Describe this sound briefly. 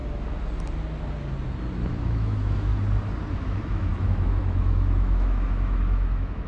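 Street traffic noise, with a motor vehicle driving past close by.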